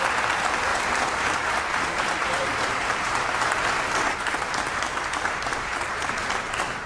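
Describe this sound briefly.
Audience applauding, many hands clapping together.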